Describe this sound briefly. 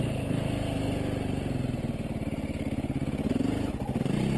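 KTM enduro dirt bike engine revving up and down in pitch as the throttle is worked over rough ground, with scattered knocks and rattles from the bike.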